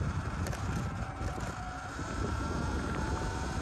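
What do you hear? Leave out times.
Sur-Ron electric dirt bike riding along, its motor whine rising and falling with speed over wind noise and road rumble.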